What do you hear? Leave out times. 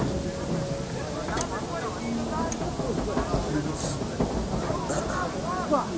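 Indistinct voices and calls from spectators and players at an outdoor rugby match, over steady open-air background noise.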